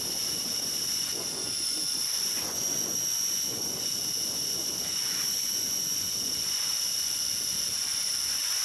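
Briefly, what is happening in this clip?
Align T-REX 600E electric RC helicopter heard from its onboard camera: the motor and drivetrain whine steadily over a gusty rumble of rotor wind.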